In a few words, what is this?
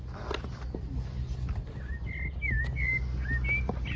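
bird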